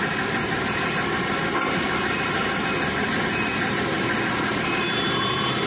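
An engine running steadily, with a single sharp click about one and a half seconds in.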